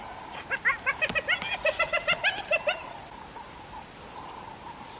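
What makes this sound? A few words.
animal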